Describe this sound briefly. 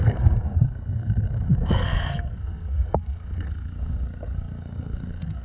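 Diver breathing through a regulator underwater.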